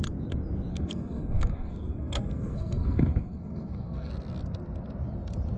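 Metal carabiners clicking and clinking against a steel safety cable as they are unclipped and moved along it, over a steady low rumble, with one louder dull knock about one and a half seconds in.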